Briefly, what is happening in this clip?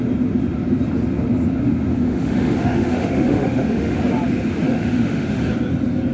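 Siemens B80 light-rail car running at speed, heard from inside the car: a steady rumble of wheels on the track with a steady low hum.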